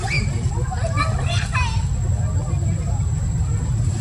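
A few short, high-pitched squealing calls, the clearest one sweeping sharply down in pitch just before the two-second mark, over a steady low rumble and a faint, thin, steady high whine.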